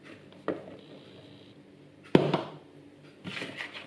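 One sharp knock about two seconds in, then a metal spoon stirring flour into a liquid dough mix in a plastic mixing bowl, with soft scraping and light taps.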